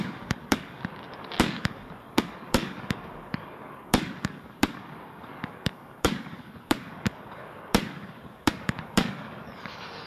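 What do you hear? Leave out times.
Consumer fireworks going off in a dense run of sharp bangs as shots burst in the air.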